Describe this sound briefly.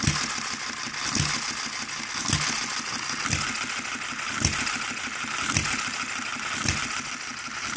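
One-third scale model of a New Holland hopper-cooled gas engine running steadily.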